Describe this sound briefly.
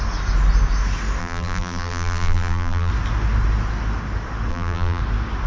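Outdoor ambience.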